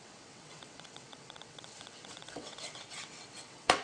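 A large kitchen knife cutting breast meat off a raw chicken carcass on a plastic cutting board: quiet scraping and small clicks, then one sharp knock near the end.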